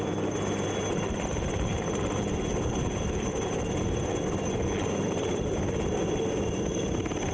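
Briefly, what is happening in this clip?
Aérospatiale Alouette III turbine helicopter running with a steady high turbine whine over the rotor noise, taking off and flying overhead. Its sound bends in pitch as it passes above.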